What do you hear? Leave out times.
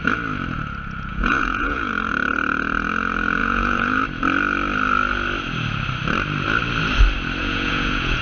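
Motocross dirt bike engine revving hard and falling back again and again as the rider shifts and throttles through corners and jumps, heard from a helmet-mounted camera, with occasional low thuds from bumps and landings.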